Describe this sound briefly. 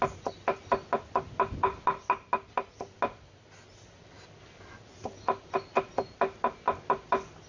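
Cleaver chopping garlic on a wooden chopping block.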